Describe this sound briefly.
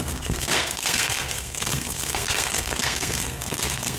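Picsil gym chalk blocks crushed and crumbled by hand into a pile of chalk powder: dry, crisp crunching and crackling.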